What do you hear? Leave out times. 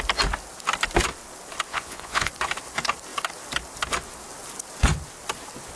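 Steady patter of falling sleet.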